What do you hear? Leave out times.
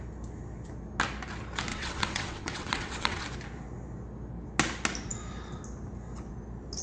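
Irregular taps, scuffs and short rustles as a small furry toy on a string is swung and batted against a hardwood floor by a cat.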